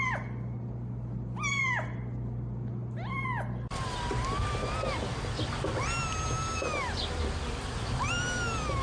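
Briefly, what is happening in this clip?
Young kittens meowing.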